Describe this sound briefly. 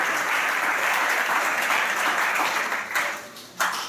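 A large audience applauding.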